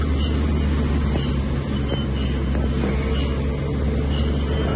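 Engine and road noise of a vehicle driving, heard from inside the cab: a steady low drone.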